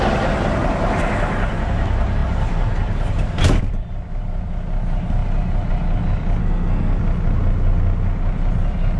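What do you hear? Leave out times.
1996 Freightliner FLD120 semi tractor's diesel engine idling steadily.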